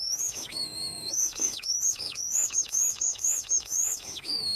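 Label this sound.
squirrel call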